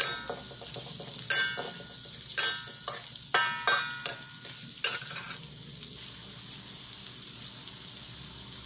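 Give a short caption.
Hot oil sizzling in a wok as shredded ginger fries.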